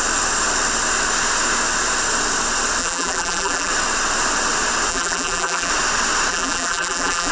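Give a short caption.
Hot air rework station blowing a steady hiss while two corroded surface-mount capacitors are desoldered from the circuit board.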